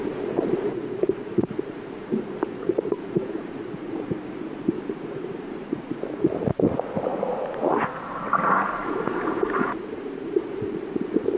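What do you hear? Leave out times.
Underwater sound picked up by a camera in its waterproof housing: muffled water movement and gurgling with frequent small clicks and knocks.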